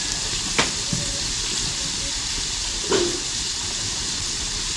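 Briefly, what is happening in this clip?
Chicken deep-frying in a wok of hot oil, a steady sizzle with about four sharp pops along the way.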